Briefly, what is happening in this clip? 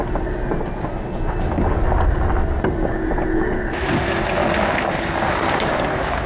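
Jeep Wrangler Rubicon 4xe crawling along a snowy off-road track: tyres crunching over snow with many irregular crackles and clicks under a faint steady hum.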